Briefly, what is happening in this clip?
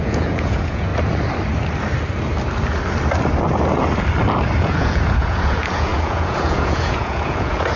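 Steady low wind rumble buffeting the microphone as it moves along the street, with a few light clicks or knocks scattered through it.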